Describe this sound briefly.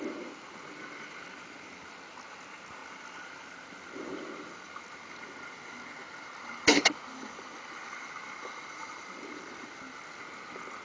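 Underwater ambience picked up by a submerged camera.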